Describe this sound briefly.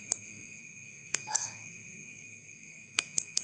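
Night insects such as crickets trilling steadily.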